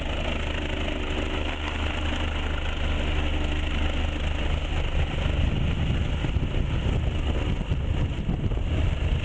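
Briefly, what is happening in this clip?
Eurocopter Colibrí helicopter flying close.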